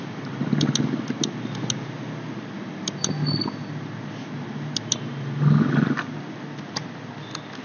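Computer mouse clicking, about a dozen sharp clicks, often in quick pairs, over a low steady background hum.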